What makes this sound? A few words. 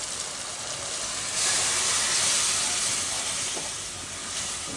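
frying food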